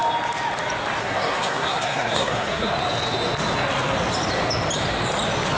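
Din of a large hall with several volleyball games under way: many balls being struck and bouncing, in a steady patter of sharp hits, with players' voices in the reverberant hall.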